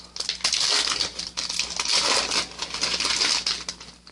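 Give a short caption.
Foil wrapper of a Panini Prizm baseball card pack crinkling and tearing as it is ripped open by hand.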